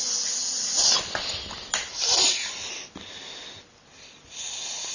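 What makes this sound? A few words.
human hiss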